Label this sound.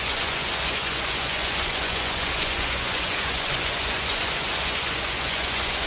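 rain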